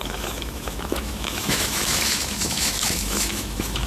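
Close-miked chewing of a fresh strawberry with whipped cream: a run of small, quick mouth clicks.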